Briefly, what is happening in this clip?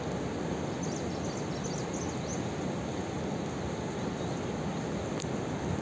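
Steady rush of running water from a small stream.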